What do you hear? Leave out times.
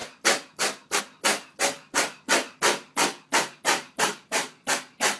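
A cat sneezing over and over in a long fit.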